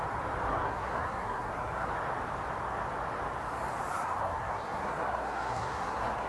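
Steady rushing outdoor background noise, with one short high chirp about four and a half seconds in.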